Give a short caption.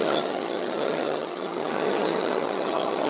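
Radio-controlled scale trucks' electric drive motors and gearboxes running: a steady mechanical whir with a few brief faint high-pitched whines.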